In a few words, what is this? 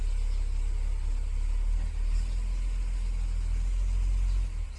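truck engine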